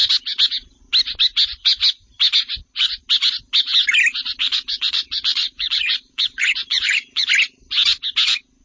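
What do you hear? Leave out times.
Sooty-headed bulbul (kutilang) lure bird calling: a dense, rapid run of chattering chirps, broken only by brief pauses, used to draw in wild bulbuls.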